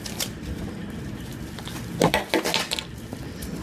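Glass bottles clinking and knocking as they are handled: a couple of light clicks near the start, then a cluster of louder, sharper clinks a little past one and a half seconds in.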